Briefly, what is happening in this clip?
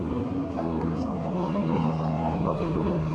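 An engine idling steadily with a low, even hum.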